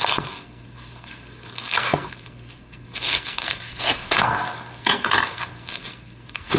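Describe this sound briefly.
Chef's knife cutting through crisp yu choy stalks and leaves onto a wooden cutting board.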